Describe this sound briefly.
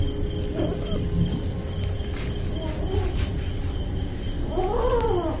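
Crickets trilling steadily.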